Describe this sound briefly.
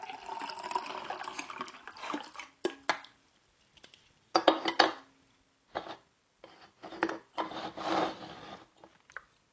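Two aluminium drink cans being opened by their pull-tabs.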